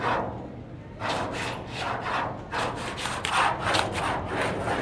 Calle Beatas, Malaga, Andalucia, Spain - Interaccion Plancha de metal WLD2016
Interaccion en el espacio público por el Grupo de Activacion Sonora en el dia mundial de la escucha WLD2016